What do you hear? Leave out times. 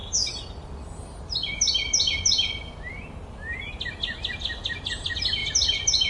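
Birds singing.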